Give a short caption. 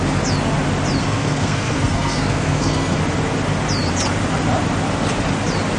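Small birds chirping.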